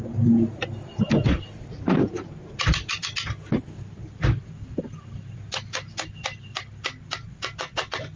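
Claw hammer tapping a small fitting into the wooden stock of a homemade speargun. A few scattered knocks come first, then a quick, even run of about ten taps at roughly four a second in the second half.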